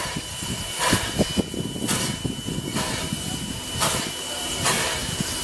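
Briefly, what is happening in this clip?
Mason County Logging Co. #7, a 2-6-2T steam tank locomotive, working toward the listener.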